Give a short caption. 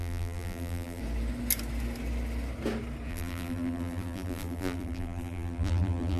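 A few sharp metallic clicks and clinks as hand tools work on an excavator's hydraulic control valve, opening a holding valve cap, over a steady low rumble.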